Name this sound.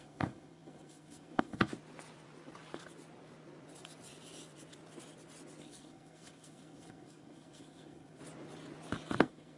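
cordless drill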